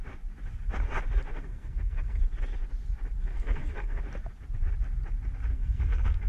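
A rock climber's heavy breathing on the wall, a few audible breaths over a steady low rumble of wind on the camera microphone.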